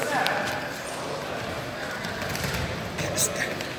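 Indistinct voices echoing in a school gymnasium, with a few dull thuds in the second half.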